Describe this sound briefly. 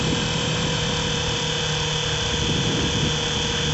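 Small RC helicopter's motor and rotors running with a steady, loud whine, heard from the camera carried aboard. The pitch shifts slightly now and then as it flies.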